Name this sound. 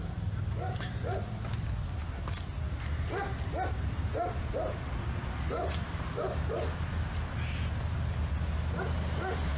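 dog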